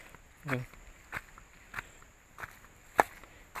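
Footsteps of one person walking on a rutted, stony mud track: short crunching steps a little more than half a second apart, one sharper step about three seconds in.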